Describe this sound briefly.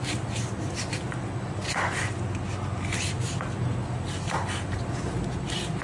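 Kitchen knife chopping pomegranate skins on a bamboo cutting board: a few irregular, sharp knife strikes on the board.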